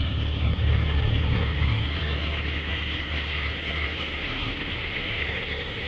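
Old Massey Ferguson tractor engine running steadily, driving a cordwood saw's large circular blade through the PTO; the blade spins free, not yet cutting, with a steady higher hiss alongside the engine.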